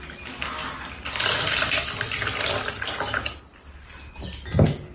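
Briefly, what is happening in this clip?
Chopped wet greens squeezed by hand.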